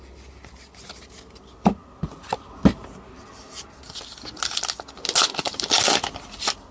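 Foil wrapper of a Flesh and Blood Uprising booster pack being torn open and crinkled, loudest about five and a half to six seconds in. It is preceded by a few sharp clicks about two to three seconds in.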